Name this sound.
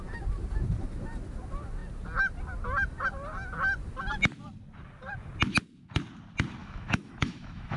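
geese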